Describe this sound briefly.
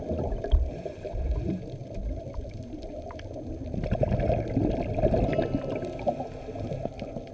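Muffled underwater water noise picked up by a camera held under the sea: a low rumbling and gurgling that rises and falls in swells.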